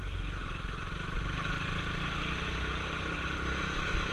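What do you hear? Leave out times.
KTM Duke 390's single-cylinder engine running steadily at low road speed on a rough dirt road, with some clatter from the bike over the bumps.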